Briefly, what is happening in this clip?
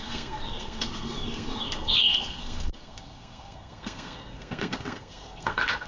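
Kitchen clatter of a pan and utensils.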